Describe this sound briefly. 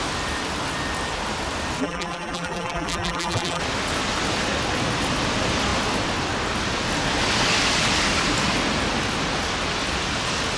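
Steady hiss of light rain in the open air, with a few passing vehicles swelling and fading, the loudest of them late on.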